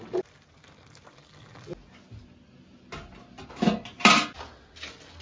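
Dishes and pots clattering: a few sharp clinks and knocks, loudest in a quick cluster about four seconds in.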